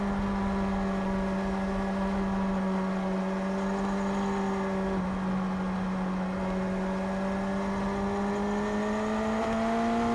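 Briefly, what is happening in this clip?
Kawasaki Z1000's inline-four engine pulling at track speed, heard from a camera mounted on the bike.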